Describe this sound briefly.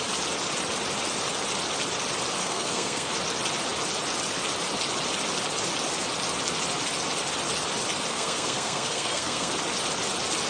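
Steady rain falling, an even dense patter.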